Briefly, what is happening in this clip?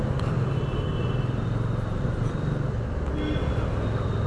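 Bajaj Dominar 400's single-cylinder engine running at road speed with wind rush on the helmet microphone, in traffic. Vehicle horns honk several times.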